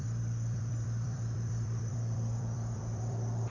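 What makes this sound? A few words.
hum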